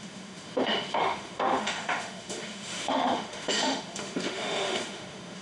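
Cooking utensils clattering and clinking against pans and dishes, in several separate knocks while the food is handled.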